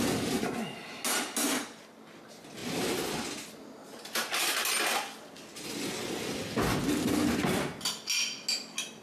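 Kitchen utensil scraping and clinking against a jar and a pan as pizza sauce is scooped out and spread, in a string of uneven scrapes and knocks, with a few short ringing clinks near the end.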